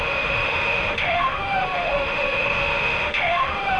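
A hissy, static-laden EVP recording played back, with a steady high-pitched tone under it. A distorted voice in it is taken to say '¡Cuidado con el abuelo!' ('Beware of grandpa!'), with two swooping, falling sounds, one about a second in and one near the end.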